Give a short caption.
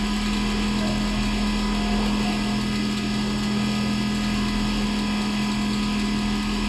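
Richpeace large-format automatic sewing machine with a rotary sewing head, stitching at a constant speed: a steady machine hum with a high whine above it, unbroken throughout.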